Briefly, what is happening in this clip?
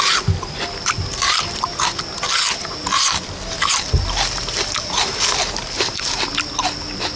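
Crisp crunching bites into a whole raw red onion.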